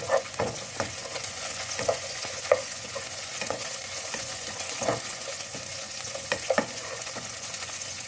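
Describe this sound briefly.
Sliced onions sizzling as they sauté in a hot nonstick pot, stirred with a wooden spatula that scrapes and knocks against the pan many times.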